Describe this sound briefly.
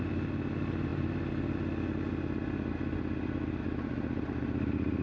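Triumph Scrambler 1200 XC's 1200 cc parallel-twin engine running while the motorcycle is ridden, its note rising and falling gently several times as the throttle opens and closes.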